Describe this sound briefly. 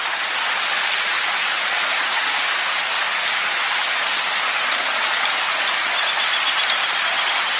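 Steady tropical downpour: rain falling evenly, with a few sharper drops standing out.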